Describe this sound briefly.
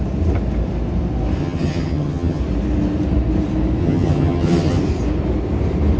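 MTR M-Train electric multiple unit pulling away from an underground station and gathering speed: a steady low hum with a few held motor tones, the running noise slowly growing louder.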